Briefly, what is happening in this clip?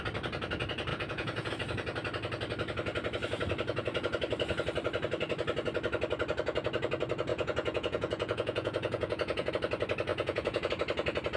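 Small wooden river ferry's inboard engine running steadily under way, a fast, even chugging of rapid pulses over a steady hum.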